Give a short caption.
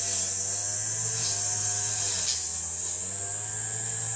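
A small engine running steadily in the background, its revs drifting slowly up and down, under a constant high-pitched drone, with a few light clicks.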